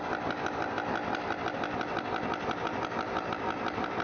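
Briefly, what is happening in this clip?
Motorcycle engine idling steadily, a fast even pulsing.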